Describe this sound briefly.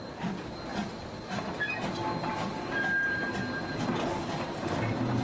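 Victorian Railways Y-class steam locomotive Y112 rolling slowly past with its carriages.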